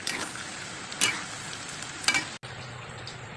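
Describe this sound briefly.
Metal spatula clinking and scraping against an aluminium wok while long beans are stir-fried, with frying sizzle underneath.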